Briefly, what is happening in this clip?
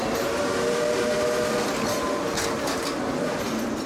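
Passenger cars of the Dollywood Express, a narrow-gauge steam railway, rolling past: a steady rumble of wheels on rail with irregular sharp clicks as the wheels cross the rail joints.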